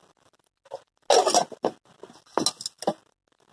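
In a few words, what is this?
pouring water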